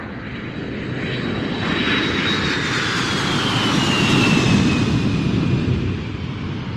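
A pass-by sound: a low rumble and rushing noise swell over a few seconds and then fade, while a high whine glides down in pitch through the middle, like a jet airplane passing overhead.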